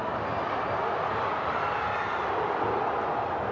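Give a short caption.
Large football stadium crowd cheering loudly after an equalising goal, a dense mass of voices with clapping, breaking off and resuming abruptly a few times.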